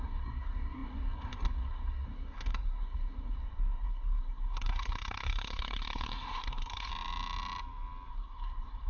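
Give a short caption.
Dirt bike engine running at riding speed, its note rising and falling repeatedly as the throttle opens and eases, over a constant deep wind rumble on the microphone.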